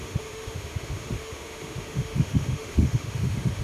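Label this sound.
electric fan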